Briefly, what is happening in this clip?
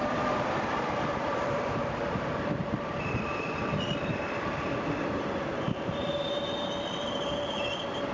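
CFL class 3000 electric locomotive and its double-deck coaches running past.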